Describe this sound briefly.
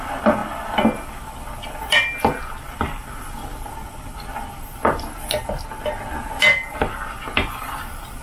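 Wooden spatula stirring whole cranberries in a stainless steel saucepan, knocking irregularly against the side of the pan, some knocks ringing briefly off the metal. A faint steady hiss sits underneath as the berries heat.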